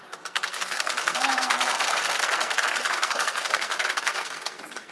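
Spectators in a hall clapping: a dense patter of hand claps that fades near the end.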